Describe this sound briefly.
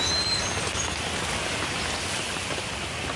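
Steady rain falling, with scattered drops dripping.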